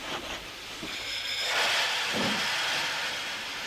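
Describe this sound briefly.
A JNR Class 9600 steam locomotive standing and hissing steam steadily.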